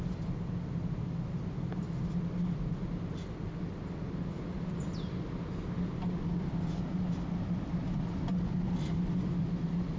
Hřbitov, Václavice, Provodov-Šonov, Czechia - Zvuk z vnitřku plechové konve před kostelem
Dějiště sněmu v r. 1068 a bitvy v r. 1866. Důležitá krajinná dominanta. Filiální kostel svatého Václava na Dobeníně / Václavicích. Od roku 1259 kostel označen jako farní, raně gotická stavba s klenutým presbytářem, kružbovými okny presbytáře a sanktuářem. V 16. století opodál kostelíka vznikla rustikální zvonice goticko-renesančního vzhledu. Na přelomu 18. a 19. století zřízena dřevěná kruchta, pravděpodobně v té době přestaveny i předsíň a sakristie a dnešní krov. Poté byl ohrazen hřbitov. Nahrávka ze zavěšené konve na zalévání květin na hrobech. poměrně silný vítr je slyšet v okolních stromech.
Severovýchod, Česko, 1 August